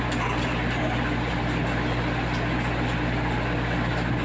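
Steady hum and hiss of a standing electric fan running, with a few faint clicks.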